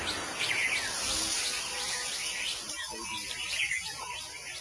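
Forest ambience: scattered short, falling bird chirps over a steady high-pitched drone of insects.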